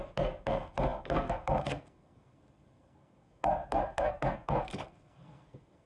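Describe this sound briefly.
Wide carving gouge cutting into green birch.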